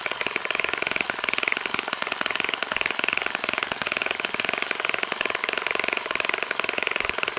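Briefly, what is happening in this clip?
A freshly rebuilt Saito FA-65 four-stroke glow engine turning a 12x6 propeller on its first test run.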